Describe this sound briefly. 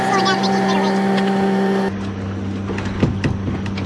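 Suzuki outboard motor running with the boat under way.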